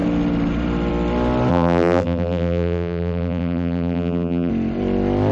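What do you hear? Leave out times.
Ducati Panigale V4 R racing motorcycle's V4 engine through an SC-Project exhaust, heard onboard at race pace.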